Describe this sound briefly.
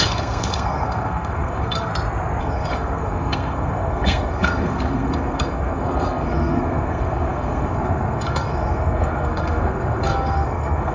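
Metal hand tools clinking.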